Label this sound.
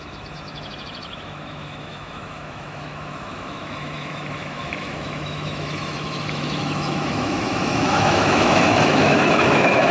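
tram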